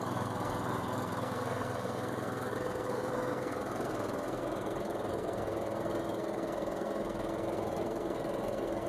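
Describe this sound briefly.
Briggs & Stratton engine of a Troy-Bilt CSV 060 chipper-shredder vacuum running steadily, having started after a repair.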